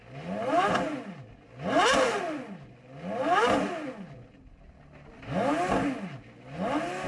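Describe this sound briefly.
Porsche Carrera GT's 5.7-litre V10 idling.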